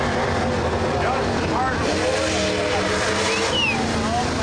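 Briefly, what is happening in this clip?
Dirt-track race car engines running at low speed, a steady low drone throughout, with people's voices over it.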